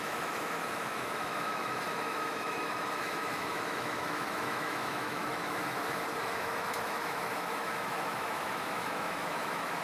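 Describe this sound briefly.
Hydraulic double-chuck spindle veneer lathe running steadily: a continuous machine hum with several constant tones over an even noise.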